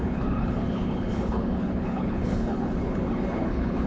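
Steady rumble of nearby road traffic, an engine running close by, with short hisses about once a second.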